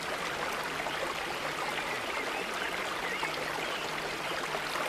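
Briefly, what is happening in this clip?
Steady sound of running water, like a flowing stream.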